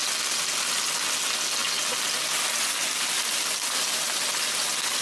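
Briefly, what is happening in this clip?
Meatballs sizzling in hot oil in a cast-iron skillet: a steady frying hiss with a few faint pops scattered through it.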